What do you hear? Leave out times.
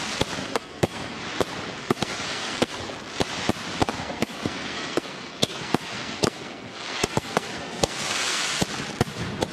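Fireworks display: a rapid, continuous run of sharp cracks and bangs from ground-fired comets and aerial shells.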